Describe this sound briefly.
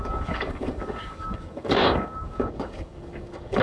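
Cardboard boxes of mangoes being handled and set down by hand, giving irregular thuds and knocks.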